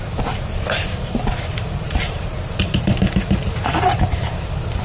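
Plastic container knocked and scraped against the rim of a plastic mixing bowl while grated carrot is pushed out of it by hand, with a quick run of sharp taps about three seconds in.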